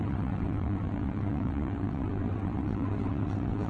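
Steady low electrical hum with an even hiss over it, like a running motor or fan, unchanging in pitch and level.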